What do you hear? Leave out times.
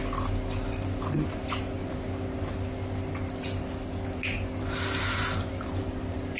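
Soft, close chewing with scattered short, sharp mouth clicks as food is eaten by hand.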